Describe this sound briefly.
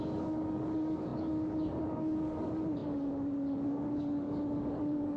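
Homemade electric radio-control airplane's motor and propeller running in flight on a 3-cell LiPo battery: a steady buzzing drone whose pitch drops slightly and comes back up a few times as the throttle changes.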